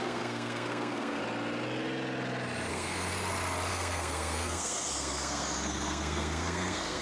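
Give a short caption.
Off-road truck's diesel engine working hard, its pitch rising and falling as it revs.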